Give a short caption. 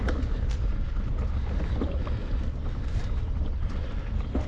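Heavy wind rumble on the microphone with frequent clicks and rattling knocks, typical of a mountain bike ridden at speed over rough trail.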